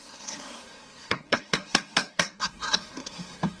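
A bench chisel cleaning dovetail waste in walnut: a soft scrape of the edge in the wood, then a quick, uneven run of about a dozen sharp clicks as it is worked down toward the baseline.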